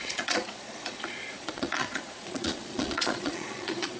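Small metal wrench clicking and scraping against the truss rod adjustment nuts at the end of a Rickenbacker 4001 bass neck, as several sharp, irregular ticks. The rod is under a lot of tension.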